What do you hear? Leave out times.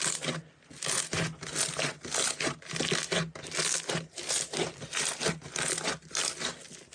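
Slime being squeezed and kneaded by hand, giving rapid, dense crackling clicks and pops.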